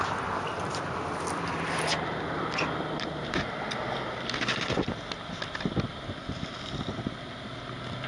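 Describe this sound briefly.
Handling noise from a handheld camera rubbing against clothing as it is carried.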